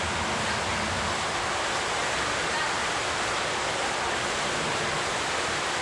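Steady rushing of water flowing down the start of an enclosed tube water slide.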